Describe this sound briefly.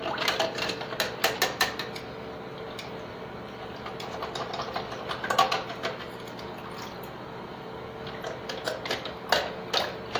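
Hard plastic toy knocking and scraping against a porcelain toilet bowl as a hand fishes it about in the water, with small splashes. A steady low hum runs underneath.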